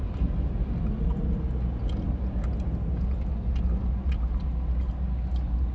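A mouthful of fried-chicken-and-glazed-doughnut sandwich being chewed with the mouth open, with scattered small wet clicks and smacks. Under it runs a steady low hum in the car cabin.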